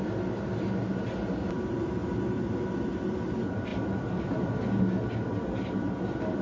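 Vertical turning lathe running, its table spinning a large steel drum: a steady machine hum with low tones and a few faint ticks.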